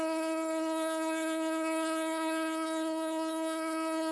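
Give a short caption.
Motor and propeller of a 1.6 m Zagi foam flying wing running at a constant throttle during a hand-held static thrust test. It makes a loud, steady, high-pitched drone that holds one pitch throughout.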